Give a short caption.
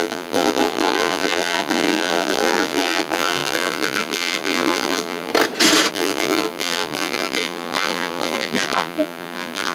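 Scissors cutting a paper plate: a long, irregular run of short crisp snips, with the stiff paper crackling as it is turned.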